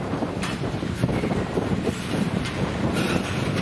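Intermodal freight cars rolling past: a steady rumble of steel wheels on rail, with a few sharp clicks from the wheels.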